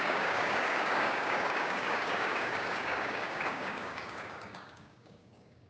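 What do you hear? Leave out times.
Audience applauding a graduate whose name has just been called.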